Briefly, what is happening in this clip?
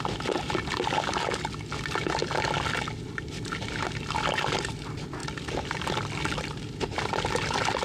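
Hands crushing and crumbling a wet, gritty dried clay lump in a bucket of muddy water: irregular crunching and grinding mixed with splashing and sloshing.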